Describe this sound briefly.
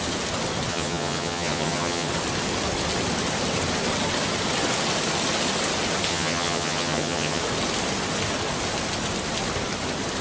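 Steady recorded rain sound, an even unbroken hiss of rainfall at a constant level, used as the cover track of a subliminal.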